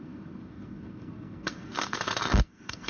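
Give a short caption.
Electric arc welding on steel.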